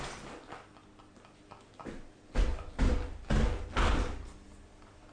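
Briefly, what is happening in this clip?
A man coughing.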